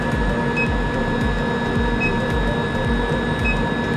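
Induction heater running while it heats a steel bar in its copper coil: a steady high whine over a low pulsing hum, with a faint short beep about every second and a half.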